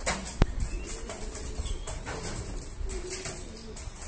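Pigeons cooing in low, wavering calls. A single sharp click sounds about half a second in, over a low rumble.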